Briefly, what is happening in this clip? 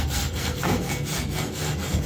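Quick, continuous scraping and rubbing strokes by hand at a stovetop.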